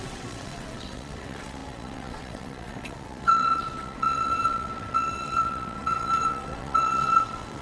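Reverse alarm of a Toyota 8FBN18 electric forklift beeping about five times at one high pitch, starting about three seconds in, each beep about half a second long: the sign that the forklift is backing up. Underneath is steady background noise.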